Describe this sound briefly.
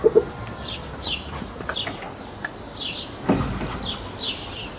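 Birds chirping in a chicken yard.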